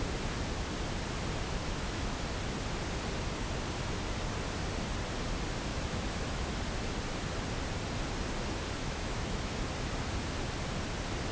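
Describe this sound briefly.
Steady, even hiss of noise spread across all pitches.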